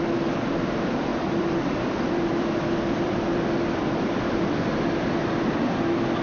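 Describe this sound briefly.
Steady noise of an underground train station, a stopped electric commuter train beside the platform.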